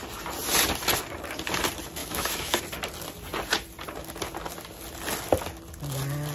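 Paper and packaging rustling and crinkling as shoes are unwrapped from their box by hand, with many small scrapes and crackles. A short vocal sound comes near the end.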